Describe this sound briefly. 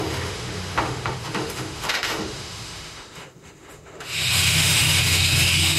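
A low hum with a few light clicks.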